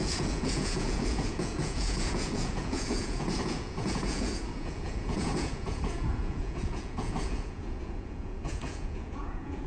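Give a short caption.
Freight train's container wagons rolling past at close range, steel wheels clicking steadily over the rail joints.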